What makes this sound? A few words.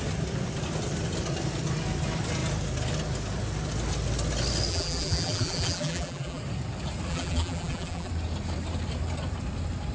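traffic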